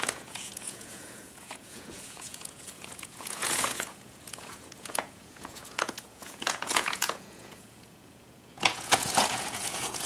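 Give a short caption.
A plastic carrier bag full of boxed fireworks crinkling and rustling in irregular bursts as the contents are moved about, with brief quieter gaps.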